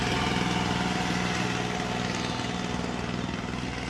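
Small farm tractor's engine running steadily as it tows a train of barrel carts.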